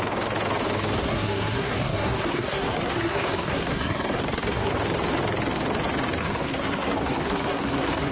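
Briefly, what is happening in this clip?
HAL Dhruv twin-engine helicopter hovering close overhead, a loud, steady rotor and turbine noise that holds without letup.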